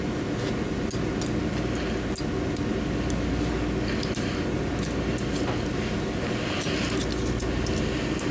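Light metallic clicks and taps from a stainless-steel dental aspirating syringe as it is handled and a glass anesthetic cartridge is loaded into its barrel. The clicks are scattered and irregular, about ten in all, the sharpest about four seconds in, over a steady low hum.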